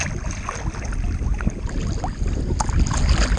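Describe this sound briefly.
Water sloshing and splashing against an action camera's housing at the waterline, with wind buffeting the microphone.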